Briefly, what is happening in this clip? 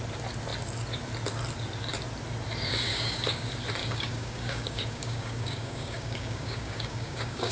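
Close-up chewing and biting: a person eating a Cajun catfish sandwich on cauliflower flatbread, with scattered soft wet mouth clicks, over a steady low hum.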